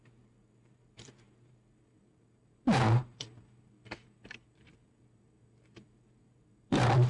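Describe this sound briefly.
Corrupted stream audio.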